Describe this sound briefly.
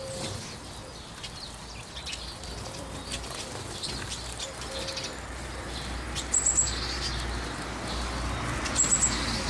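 Eurasian siskins twittering with short high chirps while feeding.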